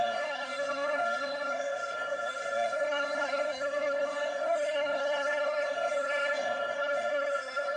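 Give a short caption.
Federal Signal 2T22 two-tone outdoor warning siren sounding a loud, steady chord at full pitch for its monthly test. The level swells and eases slightly as the rotating horns sweep past.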